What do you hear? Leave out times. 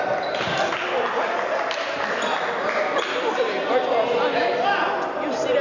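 Basketball dribbled and bouncing on a hardwood gym floor during play, with indistinct voices of players and spectators carrying through the echoing hall.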